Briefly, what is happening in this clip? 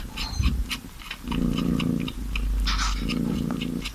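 Kitten purring in long pulsing bouts while it sucks and kneads on a blanket.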